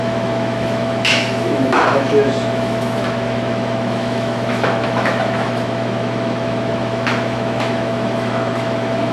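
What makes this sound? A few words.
hum and knocks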